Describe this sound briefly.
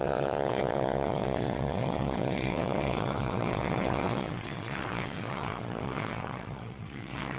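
Pratt & Whitney radial-engined warbird propeller aircraft flying past.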